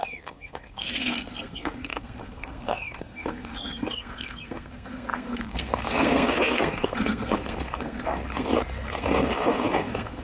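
A person slurping rice noodles in green curry off a fork: two long, loud slurps, the first about five and a half seconds in and the second just before the end, with quieter wet chewing before them.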